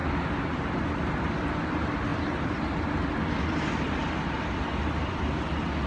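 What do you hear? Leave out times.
Steady, distant rumble of city traffic.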